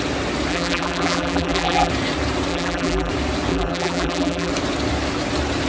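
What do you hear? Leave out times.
Chicken curry with potatoes sizzling steadily in a pan as it is stirred with a wooden spatula.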